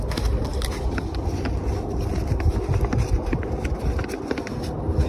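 Kraft-paper soil sample bag crinkling and crackling as it is handled and folded shut, a string of small irregular clicks over a low rumble.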